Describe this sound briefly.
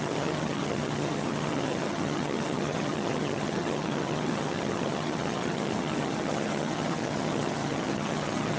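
Mountain stream rushing over boulders and small waterfalls: a steady, unbroken rush of white water.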